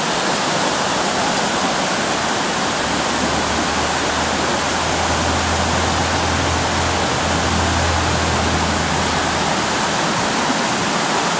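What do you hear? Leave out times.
Rushing water of a mountain trout stream, a steady even rush with no breaks.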